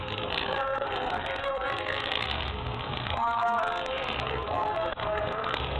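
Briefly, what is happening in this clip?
Demolition derby cars' engines running in the arena, a continuous loud low rumble under a voice heard at times.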